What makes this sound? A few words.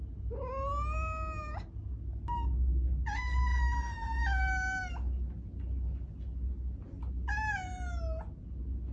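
cat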